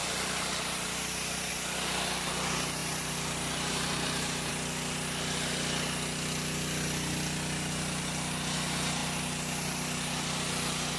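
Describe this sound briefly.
Ferrex petrol pressure washer running steadily, its engine hum under the hiss of the high-pressure spray on paving stones.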